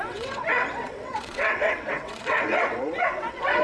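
A dog barking: several short, loud barks roughly a second apart, with people's voices between them.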